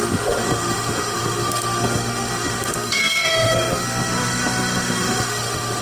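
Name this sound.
boat engine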